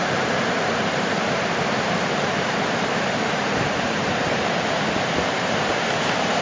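Steady roar of heavy surf breaking and washing up the beach. It drops abruptly in level near the end.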